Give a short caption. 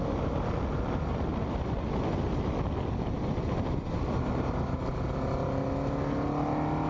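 Westfield kit car's engine running hard on track, heard onboard under a constant rush of wind and road noise.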